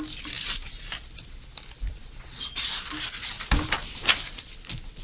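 Pages of a large hardcover picture book being handled and turned: paper rustling and sliding, with a few soft knocks about three and a half seconds in as the page comes over.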